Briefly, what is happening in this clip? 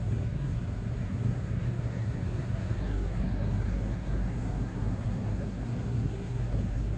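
Diesel engine of a Scania P380 truck idling steadily, a low, even sound with no change in speed.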